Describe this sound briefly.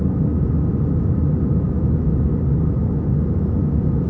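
Airbus A320 cabin noise in the climb after takeoff: the steady low rumble of the jet engines and the air rushing past the fuselage, with a faint steady whine above it.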